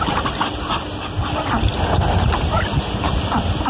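Ducks making short, soft calls several times, faint and spread out.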